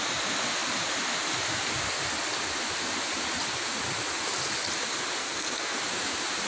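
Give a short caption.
Steady rush of river rapids flowing over boulders, with a few short high ticks scattered through it.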